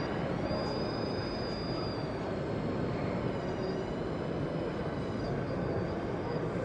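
High, thin whines from an RC O&K RH6 model excavator's hydraulic pump as it works its boom and bucket, over a steady background of hall noise. The clearest whine holds for about a second and a half starting about half a second in; fainter whines shift lower in pitch later on.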